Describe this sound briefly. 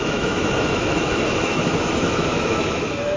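Helicopter turbine engine running with a steady whine over a low rumble.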